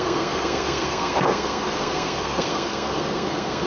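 Steady low hiss and hum of a car's cabin while it drives slowly, with one short knock about one and a half seconds in and a faint tick a little later.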